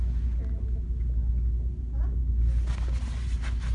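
Steady low rumble of shop background noise with faint distant voices, and a short rustle about three seconds in as the phone and the clothes on the rack are handled.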